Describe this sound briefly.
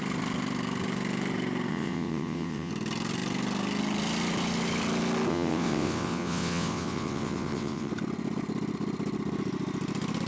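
Riding lawn mower engine running under load as the mower churns through mud.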